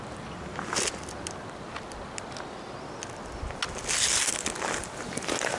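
Camera handling noise: a few sharp clicks, the loudest about half a second in, then a short stretch of cloth rustling about three and a half seconds in as the camera brushes against a shirt, over a quiet outdoor background.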